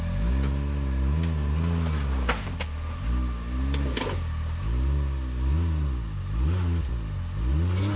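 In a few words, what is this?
UTV engine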